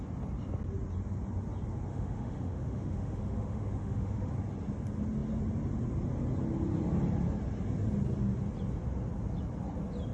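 Steady low rumble of outdoor background noise, a little louder for a couple of seconds past the middle, with a few faint high chirps near the end.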